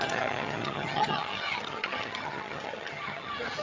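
Several voices of footballers and spectators calling and shouting across an outdoor football pitch, overlapping and indistinct, with a couple of sharp knocks.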